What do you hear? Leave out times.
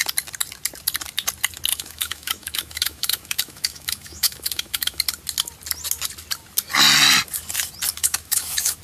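Crisp, rapid clicking and crunching of people chewing fried snake meat.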